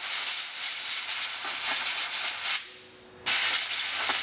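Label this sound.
air gun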